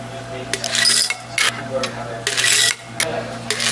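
Nugget ice scooped with a plastic scoop from a countertop ice maker's bin and tipped into a glass mason jar: a series of short rattling, scraping clatters of ice against plastic and glass, over a steady low hum.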